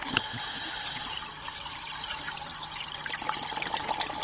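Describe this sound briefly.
Scuba diver breathing underwater through an open-circuit regulator.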